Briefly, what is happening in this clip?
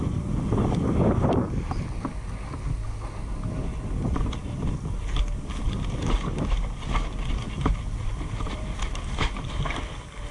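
Wind buffeting an action camera's microphone as a steady low rumble, with scattered light ticks and rustles from the player's footsteps and gear as he moves over grass.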